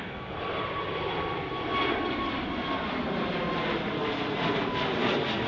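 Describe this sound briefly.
Airbus A220-300 jet airliner's Pratt & Whitney PW1500G geared turbofans at climb-out power as it passes overhead.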